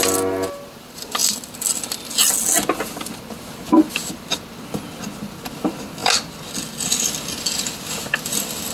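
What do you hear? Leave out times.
Masking tape being peeled from the border of a bullet journal page, with the paper handled under the fingers.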